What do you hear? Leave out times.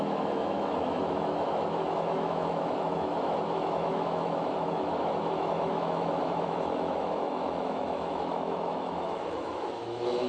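Porsche diesel tractor's air-cooled diesel engine, played back through a museum sound-beamer loudspeaker. Two short bursts each start sharply and fade away.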